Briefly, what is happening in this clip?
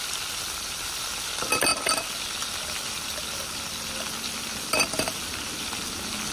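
Sausage, shrimp and vegetable skewers sizzling in a hot cast-iron grill pan.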